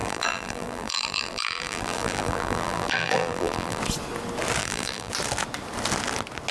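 Glass and crockery clinking and knocking on a granite countertop as a small glass bowl is set down and kitchen things are handled: several sharp clinks with brief ringing in the first two seconds, a louder knock about three seconds in, then lighter taps that die away near the end.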